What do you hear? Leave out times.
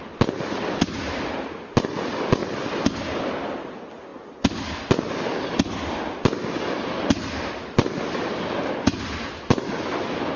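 A 500-gram, 20-shot consumer fireworks cake (Meteor Showers) firing.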